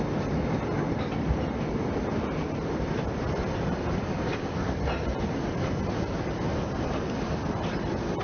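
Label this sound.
train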